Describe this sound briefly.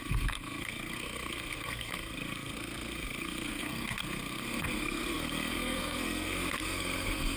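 KTM enduro dirt bike engine, heard from on the bike, running at low revs.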